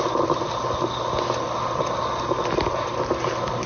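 Stovetop moka pot on an electric burner bubbling faintly and steadily as it brews, the hot coffee being forced up into the top chamber.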